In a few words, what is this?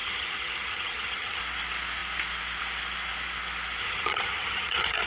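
fidget spinner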